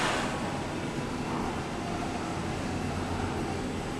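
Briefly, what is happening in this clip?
1975 Otis traction service lift at the landing: a steady low hum.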